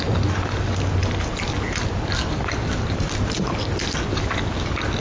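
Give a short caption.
A person chewing and biting, eating rice and curry by hand: a steady run of many short clicks and mouth noises throughout, with a few louder ones.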